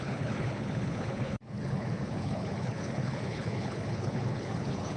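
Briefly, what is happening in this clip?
Fast-flowing river water rushing past rocks.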